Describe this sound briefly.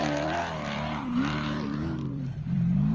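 Off-road race trucks speeding past one after another on a dirt desert course, their engines revving up and falling away in repeated waves as each goes by.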